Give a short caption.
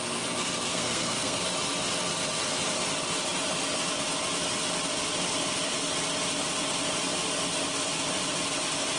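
Band sawmill running steadily, its blade ripping a teak beam lengthwise into a squared post.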